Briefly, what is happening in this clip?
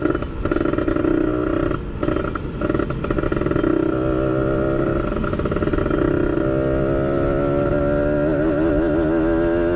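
Kawasaki Ninja 150RR two-stroke single-cylinder engine heard from the saddle under way.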